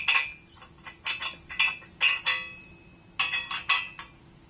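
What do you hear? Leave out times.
Metal clinking and tapping as bolts and hand tools knock against a rear differential skid plate and its mounting brackets: about a dozen irregular strikes, a few ringing briefly.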